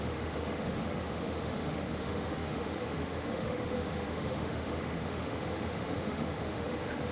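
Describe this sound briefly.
Inside a KiHa 40 series diesel railcar running along the line: a steady drone of the underfloor diesel engine and wheels on rails, with a constant hum and a few light knocks.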